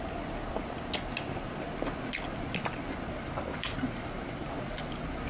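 Close-miked chewing of crispy fried chicken, with irregular short crunches and clicks every half second or so.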